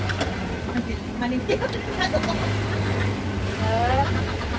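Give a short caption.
A motor engine running.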